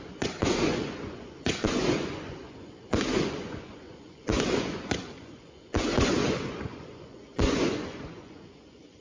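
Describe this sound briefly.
PITA multi-shot firework cake firing.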